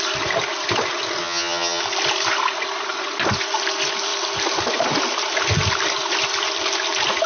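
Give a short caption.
Water trickling and dripping steadily, with scattered drip clicks over a low steady hum.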